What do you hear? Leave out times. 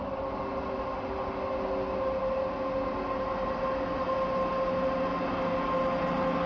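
Electric locomotive hauling a freight train of double-deck car-transporter wagons approaches and passes close by, getting steadily louder, with a steady whine over the rumble of the train.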